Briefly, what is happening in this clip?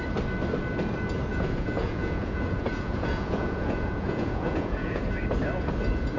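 Freight train rolling through a railroad crossing, its wheels clattering over the rails, while the crossing's warning bells ring steadily the whole time.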